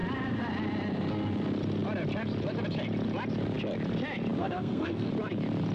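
Single-engine light aircraft's piston engine running with the propeller turning, a steady low drone. Voices call out over it from about one and a half seconds in.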